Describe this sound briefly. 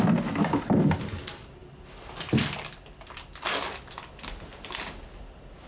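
Rummaging through a wooden drawer and kitchen shelves.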